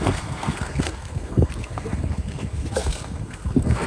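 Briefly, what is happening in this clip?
Wind buffeting the microphone, with low irregular thumps over a steady rush, and water splashing.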